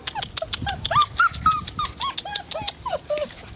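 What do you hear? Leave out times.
Bernese Mountain Dog puppies whining and yipping, many short high calls that rise and fall, overlapping one another, with scattered clicks and rustles.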